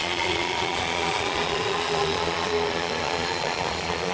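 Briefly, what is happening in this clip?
A Fukuoka City Subway 2000N series train pulling away from a station: the traction motors give off a whine made of several tones that slowly rise in pitch as it accelerates.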